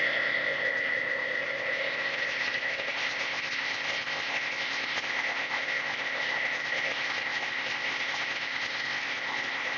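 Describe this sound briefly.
Volantex Ranger EX FPV plane's electric motor and propeller running steadily in flight, heard from the onboard camera as a droning whine over air rush.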